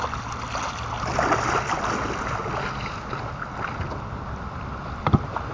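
Shallow river water sloshing and splashing against a kayak hull and around a person wading beside it. A single sharp knock about four and a half seconds in.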